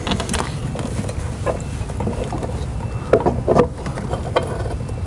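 Scattered clicks and light metal knocks from an AC accumulator and its hose fittings being handled and fitted by hand in an engine bay. The loudest cluster comes about three seconds in, over a steady low background rumble.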